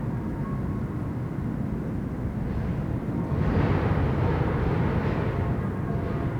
Soundscapes > Urban
Splott - Distant Industrial Noise Distant Ice Cream Van - Seawall Road
wales, splott